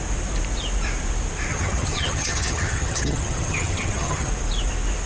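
Small garden birds giving short, falling chirps several times, over a steady high hiss. There are a couple of sharp clicks near the middle and a dull thump about three seconds in.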